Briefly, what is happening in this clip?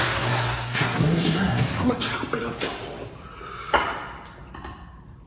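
Paper food wrappers crinkling and rustling as fast-food breakfast items are unwrapped by hand and set on a plate, in short repeated bursts.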